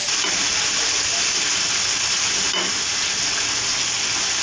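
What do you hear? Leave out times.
Chicken frying in hot oil in a karahi, a steady sizzle.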